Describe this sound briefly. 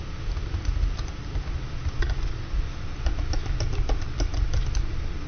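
Typing on a computer keyboard.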